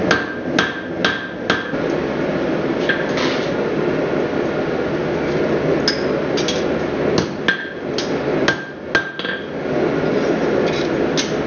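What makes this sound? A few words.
hammer on anvil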